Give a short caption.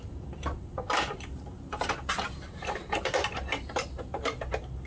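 Plastic housing parts of a Dell 1650 DLP projector being handled: a run of small clicks and knocks.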